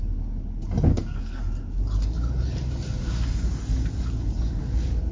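Low, steady rumble of a car's engine and road noise, heard from inside the cabin as the car rolls slowly along.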